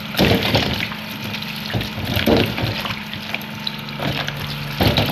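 Tap water running into a plastic basin while hands rub and turn peeled unripe plantains in the water, with irregular splashes and knocks.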